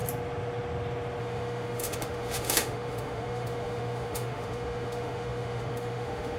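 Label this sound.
flower stems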